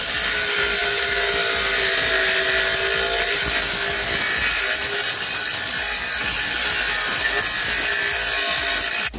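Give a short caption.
Bench grinder wheel grinding a steel disc held against it.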